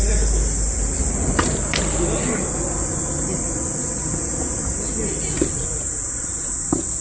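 Insects keep up a steady high-pitched buzz while tennis balls are struck with rackets in a rally: a few sharp pocks, two close together about one and a half seconds in and more near the end.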